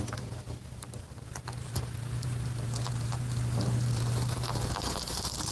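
Upright metal pipe humming a steady low tone as hot air from a fire at its flanged base draws up through it, with scattered crackles and ticks. Near the end the hum swells back into a fuller drone with many overtones.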